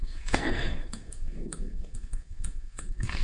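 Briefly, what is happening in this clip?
Stylus tip tapping and scratching on a tablet screen while handwriting numbers: a run of light, irregular clicks.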